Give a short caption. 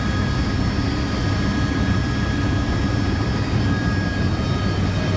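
Helicopter heard from inside the cockpit: turbine whine with steady high tones over the drone of the rotor, as it comes in low to land.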